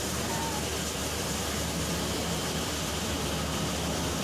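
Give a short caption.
Peppercorn A1 Pacific steam locomotive 60163 Tornado standing at the platform, giving off a steady hiss of steam with no exhaust beats.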